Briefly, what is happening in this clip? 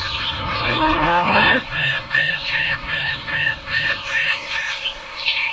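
Birds chirping over a steady outdoor hiss, with short, high, downward-sliding chirps repeating throughout.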